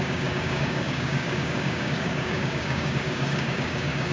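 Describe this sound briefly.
1963 Frigidaire Custom Imperial top-load washer spinning its basket.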